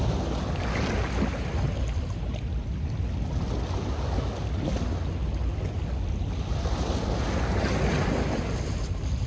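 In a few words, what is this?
lake waves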